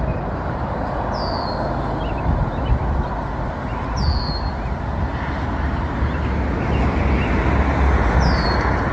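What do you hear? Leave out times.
Distant GE ES44AC (GEVO) diesel locomotive with its V12 engine in notch 8, full throttle while crawling at low speed, a steady low drone growing gradually louder as it approaches. Three short high chirps falling in pitch sound over it.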